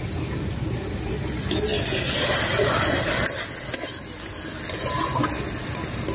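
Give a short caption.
Soaked semolina batter being worked by hand in a plastic bowl.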